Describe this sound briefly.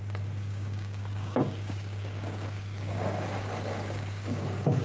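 Vegetable torly casserole sizzling and bubbling in a hot oven opened wide, the sizzle growing louder as the dish is uncovered.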